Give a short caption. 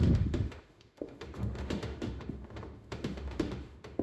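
Wooden cooking stick stirring and mashing stiff ugali in a metal pot, knocking against the pot in a quick run of taps and thuds.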